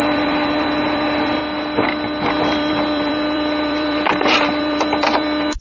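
Steady electrical hum and hiss with a few faint knocks, one a little louder near the end; it cuts off abruptly.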